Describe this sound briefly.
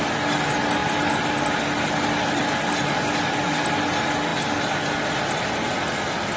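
Animal feed pellet production machinery running steadily: a loud, even mechanical noise with a constant hum.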